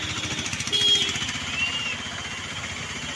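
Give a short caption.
Busy road traffic, a steady din of motorcycles and cars.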